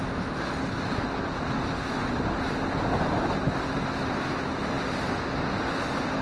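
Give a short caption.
A boat's 150 hp outboard motor running with a steady hum under wind buffeting the microphone and water rushing past the hull.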